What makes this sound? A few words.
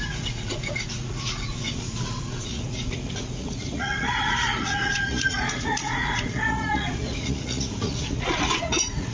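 rooster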